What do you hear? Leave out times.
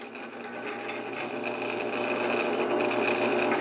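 A drill press drives a carbide bit through a cast metal muller plow with a loud, steady cutting sound.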